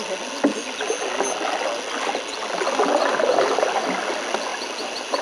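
Water gurgling and lapping against a canoe being paddled, with a single short knock about three-quarters of half a second in.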